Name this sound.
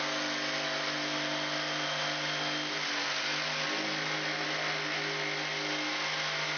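jigsaw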